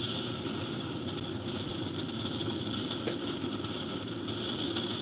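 A steady mechanical drone like an engine running, with a few light clicks as small metal parts of a car alternator are handled.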